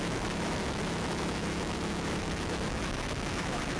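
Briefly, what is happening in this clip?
Go-kart engine running hard, recorded from a camera mounted on the kart itself: a loud, unbroken engine drone whose pitch drifts up and down through the corners, under a constant hiss.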